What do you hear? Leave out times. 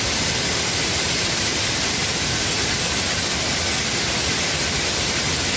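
Steady rushing of a terraced waterfall's cascading white water, loud and even.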